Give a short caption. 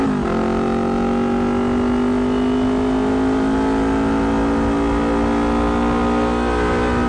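Kawasaki Ninja 250 parallel-twin engine running through a very loud custom can exhaust.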